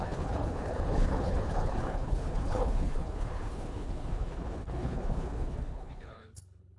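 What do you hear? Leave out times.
Steady road and engine noise of a Freightliner Cascadia semi truck at highway speed, heard from inside the cab.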